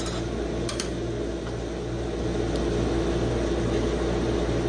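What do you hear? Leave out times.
Steady hum of the rolled-ice-cream machine's cold-plate refrigeration unit.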